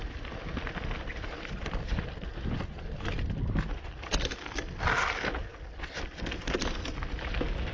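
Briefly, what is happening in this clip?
Hardtail mountain bike (Commencal Meta HT AM) riding a rocky dirt trail: continuous wind buffeting on the camera microphone over the rumble of tyres on rock and dirt, with frequent rattles and knocks from the bike.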